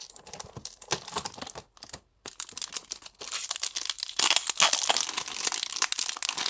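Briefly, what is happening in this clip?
Paper and plastic packaging crinkling and tearing as the cardboard doors of a calendar are torn open and items unwrapped.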